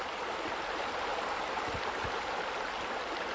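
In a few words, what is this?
waterfall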